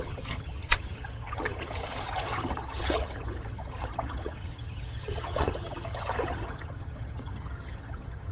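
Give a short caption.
Shallow creek water sloshing and splashing in several short swishes, over a steady high insect buzz.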